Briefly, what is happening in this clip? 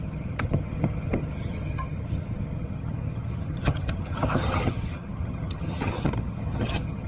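The Nissan ZD30DD 3.0-litre diesel engine idling steadily, with scattered sharp clicks and knocks over it as the van's interior panels and cabinet fittings are handled.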